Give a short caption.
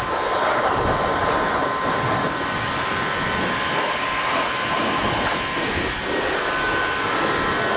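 Pressure washer spraying a high-pressure water jet onto a tractor's tyres, wheel rims and metal frame: a steady hiss with spatter, over a steady whine.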